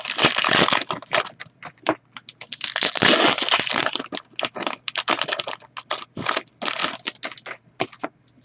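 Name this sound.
card pack wrapper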